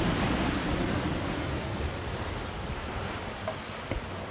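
Ocean surf washing and breaking among granite boulders, a steady rushing wash with wind buffeting the microphone. A single light tap sounds about four seconds in.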